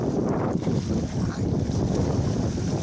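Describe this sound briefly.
Wind buffeting the microphone over splashing, sloshing water as a person thrashes about on an inflatable air mattress in the sea.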